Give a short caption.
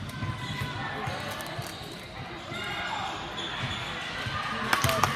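Basketball game in a gym: crowd and player voices with a ball bouncing on the hardwood, echoing in the hall.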